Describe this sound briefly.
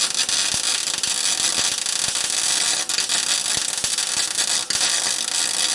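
Electric arc welder crackling steadily as a broken weld on a snowmobile's steel chassis is re-welded.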